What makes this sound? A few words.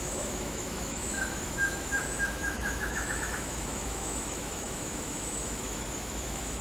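insects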